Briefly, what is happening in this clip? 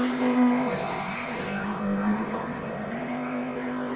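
Honda Civic VTi D16 four-cylinder engine accelerating hard from a standing start, revving up through the gears. The pitch climbs.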